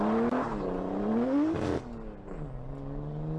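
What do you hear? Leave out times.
Nissan Skyline R33's straight-six engine at full throttle as the car launches hard and accelerates away, revs climbing.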